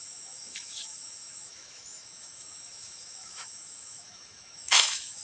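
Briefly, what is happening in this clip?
Outdoor insect chorus, likely crickets.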